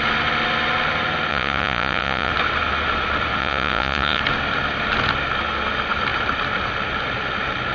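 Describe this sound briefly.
Motorcycle engine running under way, with wind and road noise, heard from a camera mounted on the bike.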